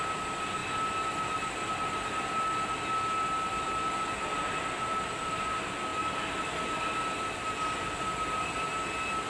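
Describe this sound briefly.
Three-layer cast stretch film machine running.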